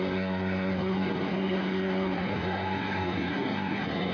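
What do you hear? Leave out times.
Piaggio Zip scooter engine running steadily under way, heard from on board.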